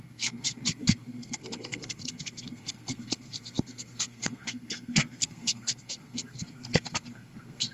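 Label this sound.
paintbrush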